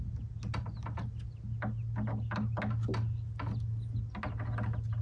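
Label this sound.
hand tools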